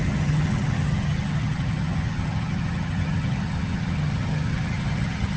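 A steady low hum with a faint hiss above it, unchanging throughout.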